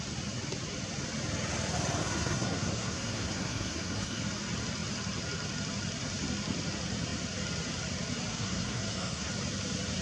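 Steady low rumble of motor traffic with an even background hiss.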